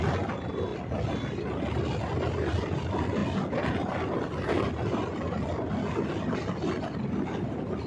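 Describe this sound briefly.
Motorcycle engine running steadily at cruising speed, mixed with wind rush on the microphone, heard from the rider's seat.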